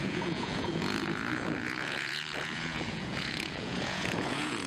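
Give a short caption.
Motocross dirt bike engines racing on a dirt track. Their engine notes rise and fall repeatedly as the riders rev through jumps and turns.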